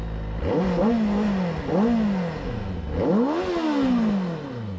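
Benelli 600i's inline-four engine revved from idle at standstill: three throttle blips, each rising and falling back, the third the highest and longest, sinking back to idle near the end.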